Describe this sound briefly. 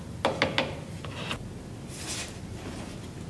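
Small knocks and scrapes of hand tools and plastic cups being handled at a workbench.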